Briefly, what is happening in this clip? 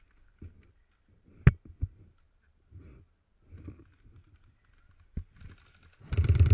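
Airsoft electric rifle (AEG) firing on full auto: a rapid buzzing rattle of the motor and gearbox cycling shot after shot.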